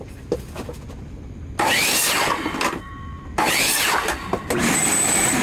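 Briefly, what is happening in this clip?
DeWalt miter saw cutting white trim.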